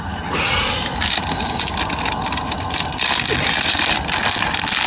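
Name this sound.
plastic bag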